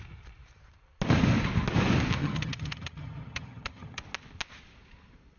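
A 3.5-inch sky shot aerial firework bursting with a loud bang about a second in that trails off slowly, followed by about a dozen sharp cracks over the next two seconds, then fading away.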